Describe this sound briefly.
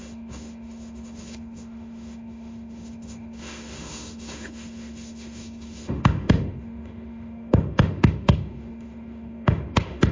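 Damp sand being packed and smoothed around an upside-down frying pan to make a sand mould: hands pressing and a metal trowel scraping over the sand.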